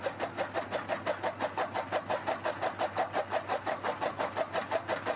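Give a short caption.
A small motor running steadily with a fast, even pulsing beat.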